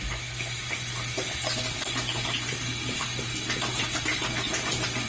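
Bathroom sink tap running steadily, with many small splashes as water is scooped onto a face to rinse it.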